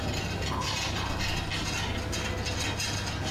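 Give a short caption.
Hospital ambience.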